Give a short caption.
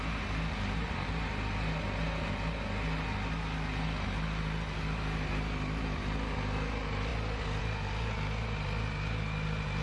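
MV Agusta F4 RR 1078's inline four-cylinder engine idling steadily with the bike standing still, with no revving.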